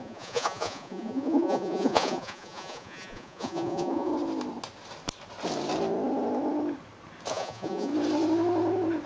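A cat gives four drawn-out calls of about a second each, each rising and then falling in pitch, while gripping a sock in its mouth. Short clicks and rustles from the sock being tugged fall between the calls.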